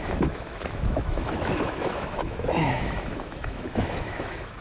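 Gear being handled on a plastic kayak hull: a few sharp knocks and rattles as things are set in place, over steady wind on the microphone.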